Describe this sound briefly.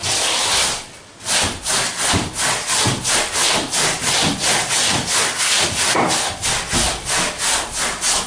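Paper being brushed onto a wall: rapid, repeated rubbing strokes of a paperhanging brush over freshly hung wallpaper.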